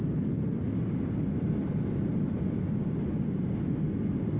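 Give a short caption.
Jet airliner cabin noise heard from a window seat: a loud, steady, low rumble of engines and airflow during the descent towards landing.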